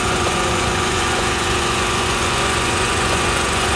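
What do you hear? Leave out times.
Drone's propellers and motors running with a steady, even hum.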